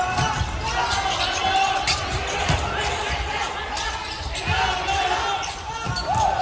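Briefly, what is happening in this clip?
Basketball game in a gym: the ball bouncing on the hardwood court amid short knocks and impacts, with players and the bench calling out throughout.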